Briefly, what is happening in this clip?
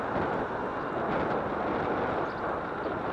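Wind rushing over the microphone of a camera riding on a moving bicycle, a steady, uneven rush with road noise underneath.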